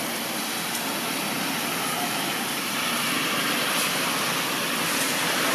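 Steady outdoor background noise, an even hiss with no distinct events, growing a little louder about two and a half seconds in.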